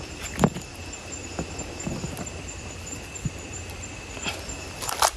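Fresh fish being handled in a plastic basin: a sharp knock about half a second in and a quick cluster of knocks and clicks near the end. A steady high insect trill runs underneath.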